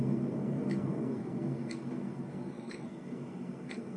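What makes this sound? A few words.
ticking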